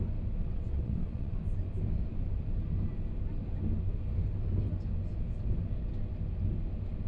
Luye Township, Taitung County - Taroko Express
Interior of the train, from Shanli Station to Ruiyuan Station, Binaural recordings, Zoom H4n+ Soundman OKM II
Luye Township, Taitung County, Taiwan, 18 January 2014